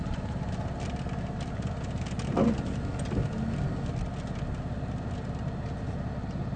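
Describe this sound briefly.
Car engine running with a steady hum inside the chase vehicle's cabin.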